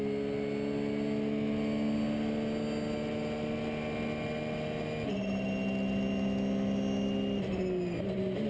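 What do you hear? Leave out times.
Porsche 997 GT3 RSR's flat-six racing engine heard from inside the cockpit at speed.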